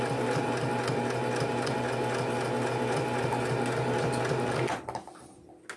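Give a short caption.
Electric sewing machine stitching through layers of denim. After a few light handling clicks, its motor hums briefly.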